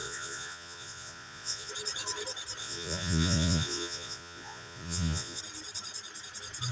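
Felt-tip pen scratching on paper in quick, short hatching strokes, quiet throughout. A few soft low bumps come in between, the loudest about halfway through.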